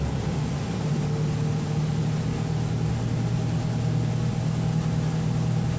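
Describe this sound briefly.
Interior running noise of a 2012 Gillig Low Floor 40-foot transit bus on the move: a steady drone of engine and road noise.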